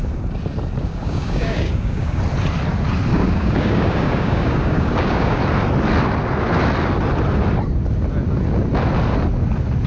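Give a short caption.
Loud wind noise buffeting the microphone of a camera on a paraglider in flight, rising and falling unevenly in gusts.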